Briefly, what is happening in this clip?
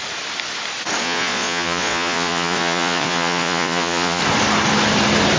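Steady rush of running water.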